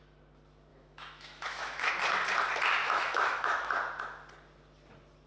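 Audience applauding, starting about a second in, building quickly, and fading out about four and a half seconds in.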